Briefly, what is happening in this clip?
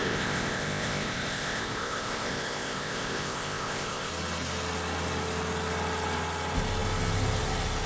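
Machine-mounted hydraulic hedge-cutter head running as it trims a hedge: a steady engine hum under a dense whirring hiss from the cutting head, starting abruptly.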